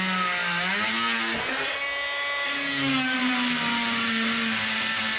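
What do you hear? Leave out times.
Handheld electric power tool, fitted with something other than a grinding disc, running against the rusted steel of a truck's rocker panel to cut out spot welds; its motor whine sags in pitch as it bites.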